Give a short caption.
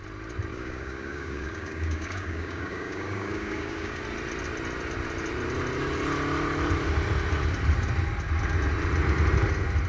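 Dune buggy's Suzuki 600 motorcycle engine heard from the driver's seat while driving over a rough field track.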